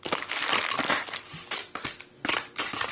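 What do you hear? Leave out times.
Plastic shrink wrap and foil trading-card pack wrappers crinkling in an irregular run of crackles as a hobby box is unwrapped and its packs are handled and stacked.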